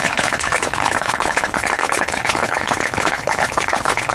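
Audience applauding: many hands clapping steadily and unevenly.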